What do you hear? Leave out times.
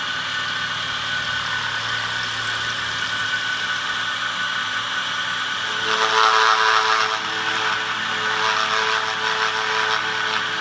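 Milling machine spindle running with a steady high whine while its cutter machines a metal bracket under flowing coolant.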